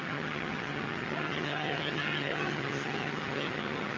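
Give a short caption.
Pitch ambience of a football match: players shouting and calling to each other over a steady background hiss.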